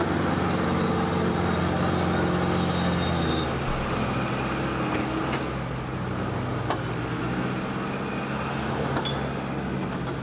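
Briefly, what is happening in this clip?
Motor vehicle engine running steadily.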